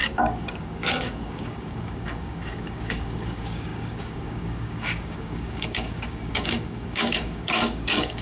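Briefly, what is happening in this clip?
Putty knife scraping grease from a tub and smearing it around a shaft bearing while packing the bearing.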